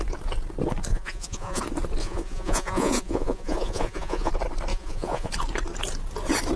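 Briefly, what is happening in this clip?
Close-miked chewing and biting of brown sugar bread: irregular wet mouth smacks and clicks, with a few louder bites scattered through.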